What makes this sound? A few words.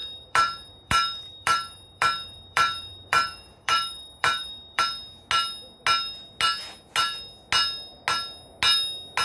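hammer on anvil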